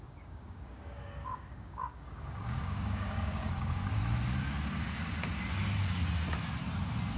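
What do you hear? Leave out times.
A car driving by on the road.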